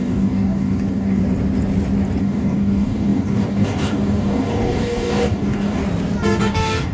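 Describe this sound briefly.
Bus engine and road noise droning inside the cabin, with a vehicle horn honking over it.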